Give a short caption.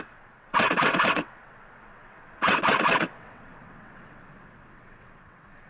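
Airsoft electric rifle (AEG) firing close by in about six short bursts.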